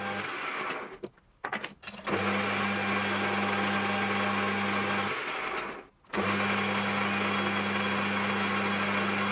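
Metal lathe running with a steady motor hum while a turning tool faces the back of a small stainless steel part. The sound breaks off briefly twice.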